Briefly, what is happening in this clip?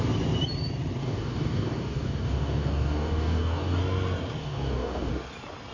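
Engine and road noise of a moving road vehicle heard from on board, the engine note rising and falling with speed.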